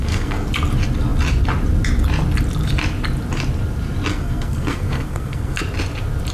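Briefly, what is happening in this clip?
A person chewing and biting crunchy fried fast food close to the microphone: a run of small crisp crunches.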